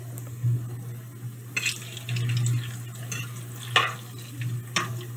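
A utensil scraping and clicking against a frying pan a few times as plantain slices are turned in hot oil, over a steady low hum.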